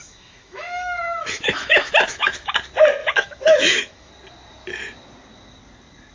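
Cats yowling at each other: one long, wavering yowl about half a second in, then a loud, rapid run of sharp spitting and screeching bursts for about two and a half seconds, and one short burst a little later.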